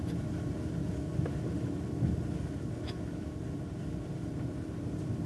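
Low steady background hum of room noise, with a faint click about two seconds in and another about three seconds in.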